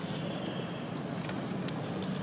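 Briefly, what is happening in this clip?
Outdoor ambience.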